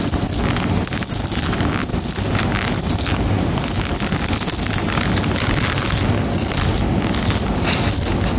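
Soft, close-up scratching and rubbing on a rhinestone-studded face mask, in short hissy strokes roughly once a second.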